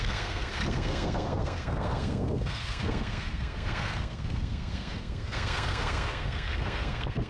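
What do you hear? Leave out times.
Wind buffeting the microphone at about 30 to 50 km/h down a ski slope, a steady low rumble.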